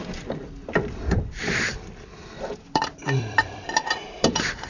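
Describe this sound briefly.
Adjustable spanner clinking and scraping against the inner track rod end of a VW Crafter's steering rack as it is worked onto the large nut in a cramped space, with irregular metal clicks and knocks; the tight space makes getting a grip difficult.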